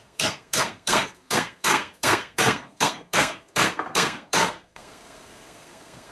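Hammer blows on a square steel profile tube, driving one tube's cut end into the other to join them without welding. About a dozen even strikes, two or three a second, each with a short metallic ring, stop about four and a half seconds in.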